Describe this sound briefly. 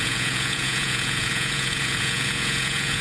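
Vintage Oh Boy! Oberto racing hydroplane's engine running at speed, holding steady with slight drifts in pitch, under a loud rush of wind and spray.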